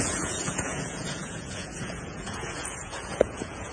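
Aftermath of a mortar bomb exploding close overhead: a loud rush of noise that fades steadily, with the phone's microphone being knocked about, and one sharp knock about three and a half seconds in.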